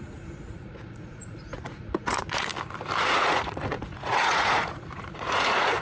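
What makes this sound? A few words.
corn kernels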